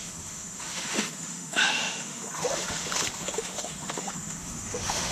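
A person wading through a shallow, muddy ditch in waders, the water sloshing and splashing irregularly with each step.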